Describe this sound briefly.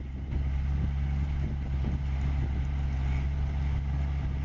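Case IH 140 tractor's diesel engine running steadily under load while pulling a John Deere 980 field cultivator through the soil.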